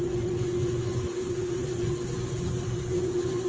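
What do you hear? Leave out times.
Spray painting.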